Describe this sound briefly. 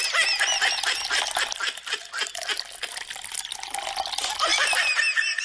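Water splashing and pouring at a hand pump being worked, with many quick high chirps running through it.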